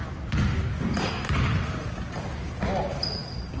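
Basketball bouncing on a gym floor: three sharp bounces within the first second and a half. A brief high squeak, as of a sneaker on the court, comes about three seconds in.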